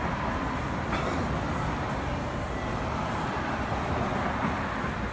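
Steady background road-traffic noise.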